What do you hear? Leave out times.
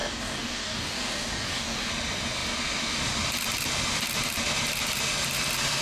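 Union Pacific Big Boy 4014, a 4-8-8-4 articulated steam locomotive, and its train passing at speed.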